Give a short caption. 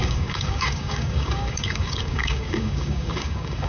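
A person chewing food close to the microphone while eating rice and side dishes by hand, with scattered short clicks from the mouth and fingers.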